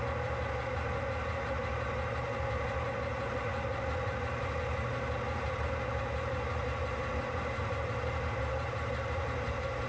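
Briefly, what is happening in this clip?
Small metal lathe starting up and running steadily while turning a metal shaft, taking a cut.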